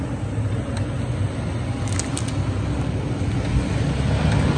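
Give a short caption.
Toyota 4Runner driving down a rocky dirt trail toward the listener: a steady engine rumble with the sound of tyres over dirt and rocks, growing louder as it comes closer.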